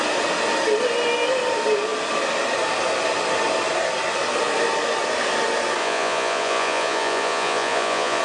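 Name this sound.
hair dryer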